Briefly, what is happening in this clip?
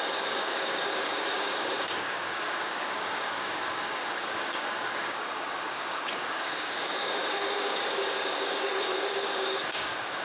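Metal lathe running slowly while single-point threading a steel shaft (1 inch, 14 threads per inch), pass after pass. A steady machine run with a high cutting hiss that comes and goes, broken by several sharp clicks.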